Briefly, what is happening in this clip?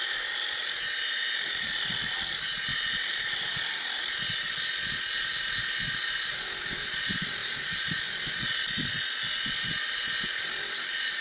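Small homemade disc sander, a DC can motor driving a sanding disc, running with a steady whine.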